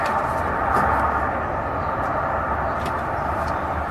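Steady outdoor background noise, a low rumble under an even hiss, with a few faint short clicks.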